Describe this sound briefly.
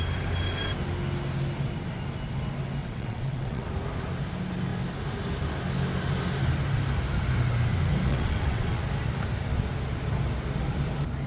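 Steady low background rumble.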